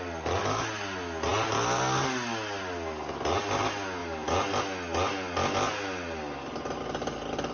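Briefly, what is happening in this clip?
Homelite two-stroke chainsaw with the chain taken off the bar, revving unloaded.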